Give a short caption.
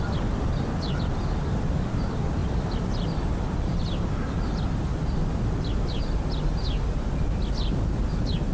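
Small birds chirping: many short, high chirps that drop quickly in pitch, coming in irregular clusters, with a few lower calls among them, over a steady low background rumble.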